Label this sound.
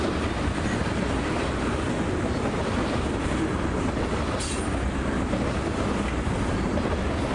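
freight train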